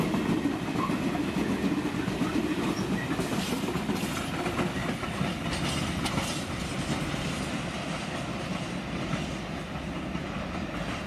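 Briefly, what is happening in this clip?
A diesel locomotive hauling a freight train of flat wagons passes at speed.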